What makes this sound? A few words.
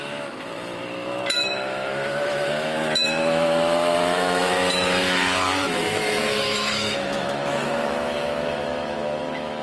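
crossing bell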